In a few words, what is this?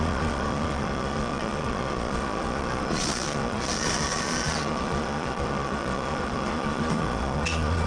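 screw gun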